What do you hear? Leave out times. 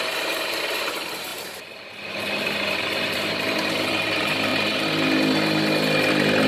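Power tool running steadily with a whining tone while cutting valve reliefs into a motorcycle piston, so the valve heads will not hit the piston.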